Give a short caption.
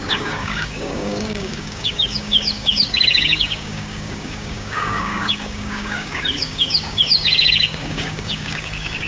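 Wild birds singing.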